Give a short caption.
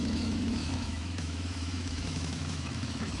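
Single-cylinder four-stroke KTM dirt bike engine running at low speed on a trail.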